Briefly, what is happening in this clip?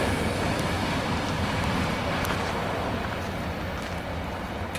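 Freight train of oil tank cars rolling past on the rails, its wheels rumbling and clattering.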